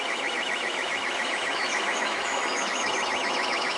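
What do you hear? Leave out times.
A steady, high-pitched buzz, rapidly pulsing and alarm-like, over the rush of a river in flood. A few short high chirps come and go.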